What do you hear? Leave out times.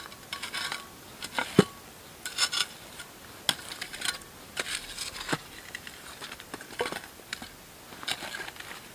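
A hand tool scraping the ground around a small metal can and knocking against it. The scrapes and clicks come irregularly, a few of the knocks with a short metallic ring.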